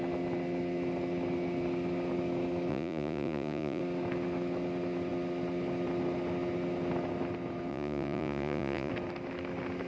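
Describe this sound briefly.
A speedboat's outboard engine runs at high speed, carrying a full load of passengers, with water and wind rushing past.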